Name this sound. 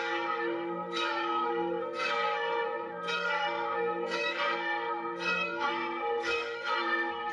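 church bell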